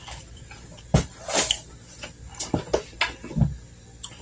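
Scattered knocks, clicks and rustling of household items being handled and moved about. There is a sharp knock about a second in and a louder one at the very end.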